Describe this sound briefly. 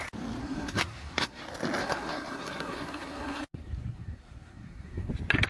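Skateboard wheels rolling on rough asphalt and concrete, with repeated sharp clacks from the board popping, landing and hitting ledges. Several separate takes follow one another, the sound cutting off and restarting abruptly.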